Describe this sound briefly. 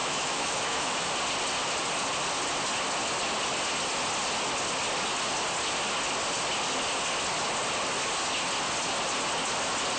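Heavy thunderstorm downpour: a loud, steady rush of rain.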